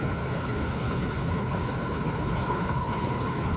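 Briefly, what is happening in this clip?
Helicopter heard from inside the cabin: a loud steady drone with two high whining tones that slowly fall in pitch.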